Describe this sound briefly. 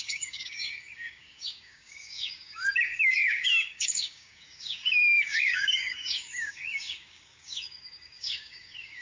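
Songbird nestlings begging.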